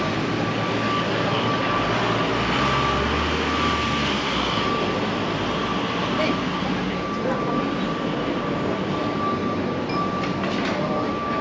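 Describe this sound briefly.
City street ambience.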